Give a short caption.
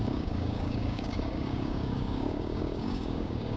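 Yamaha YZ450FX dirt bike's single-cylinder four-stroke engine running steadily as it is ridden, its pitch rising and dipping a little with the throttle.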